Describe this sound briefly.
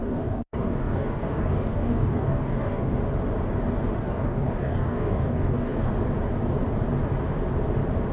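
Steady road and engine noise of a car driving at moderate speed, heard from inside the cabin: a low, even rumble of tyres on asphalt.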